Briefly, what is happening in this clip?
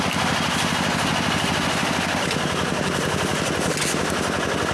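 Small petrol-engine portable water pump running steadily, with water pouring and trickling.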